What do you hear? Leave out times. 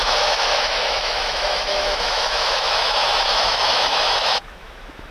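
P-SB11 spirit box hissing with steady radio static as it sweeps through radio frequencies.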